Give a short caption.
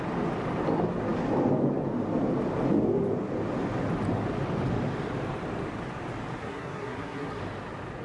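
Rainstorm.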